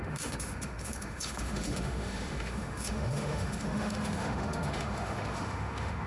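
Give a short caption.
Car keys jangling and clicking as the ignition key is worked out of the steering column with the four-speed shifter in reverse, as this Ford requires.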